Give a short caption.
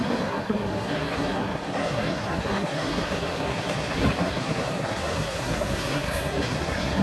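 Freight train cars rolling steadily past at close range: a continuous rumble with the clatter of steel wheels on the rails.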